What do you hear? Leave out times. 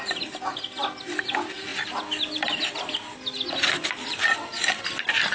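A small flock of hens and half-grown chicks clucking and peeping in many quick, short calls, with a few sharp taps among them.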